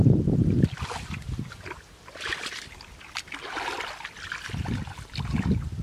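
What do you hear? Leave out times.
Hands and feet sloshing and squelching in shallow muddy water in irregular bursts.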